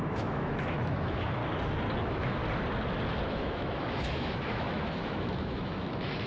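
A huge explosion bursts in suddenly out of silence, then runs on as a continuous heavy rumble of blast with scattered sharp cracks of debris. It is the delayed charge in the explosive-laden destroyer HMS Campbeltown going off and wrecking the dock gate, as a dramatised effect.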